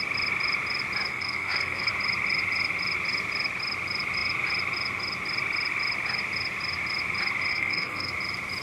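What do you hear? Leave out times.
Steady night chorus of calling frogs.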